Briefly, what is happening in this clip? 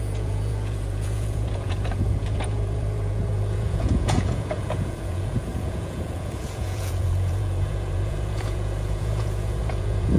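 Kubota D902 three-cylinder diesel of a mini excavator running steadily while it digs, its hum dipping and picking up with load. Short knocks and scrapes come from the bucket working the soil.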